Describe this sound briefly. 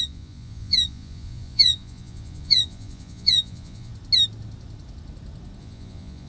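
Killdeer calling.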